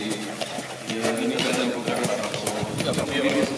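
Indistinct voices of people talking, with scattered sharp clicks from a harness-racing horse's hooves on paving stones as it walks.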